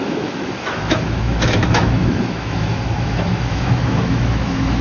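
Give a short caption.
Kobelco hydraulic crawler excavator running as it digs, its diesel engine holding a steady hum under load. Several sharp metallic clanks from the bucket and linkage.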